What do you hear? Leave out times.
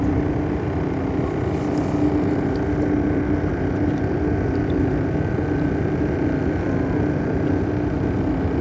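An engine droning steadily at one even pitch.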